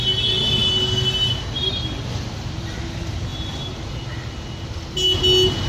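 Road traffic runs steadily, with a vehicle horn sounding for about a second and a half at the start and a short, louder toot near the end.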